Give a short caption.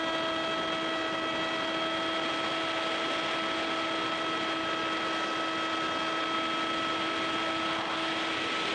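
Small RC foam plane's motor and propeller whining steadily, picked up by a camera on the plane's nose, with a rush of wind over the microphone.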